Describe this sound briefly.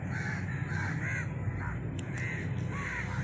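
Many birds calling over and over.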